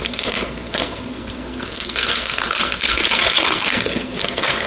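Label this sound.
card pack wrapper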